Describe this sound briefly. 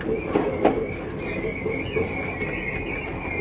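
Passenger train running over station points and rail joints, heard from the last car: a steady rumble broken by irregular wheel clicks and knocks.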